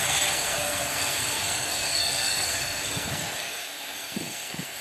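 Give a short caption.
Last cars of a double-stack intermodal container train rolling away, steel wheels rumbling and clattering over the rail joints with a faint high squeal. The sound fades steadily as the train recedes.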